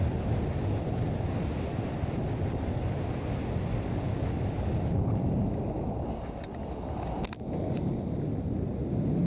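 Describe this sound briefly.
Wind rushing over the microphone of a camera held out on a pole during a tandem paraglider flight.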